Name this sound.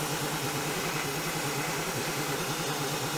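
spray gun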